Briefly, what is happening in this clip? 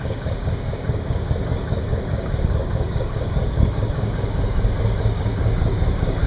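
Narrowboat engine running at a slow, steady pace with a low, pulsing beat, growing louder as the boat passes close by.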